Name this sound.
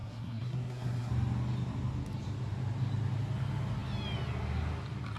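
cat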